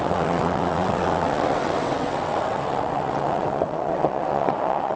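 Loud, steady roar of a Boeing 747 SuperTanker's four jet engines. Under it, an SUV engine can be heard driving past in the first couple of seconds.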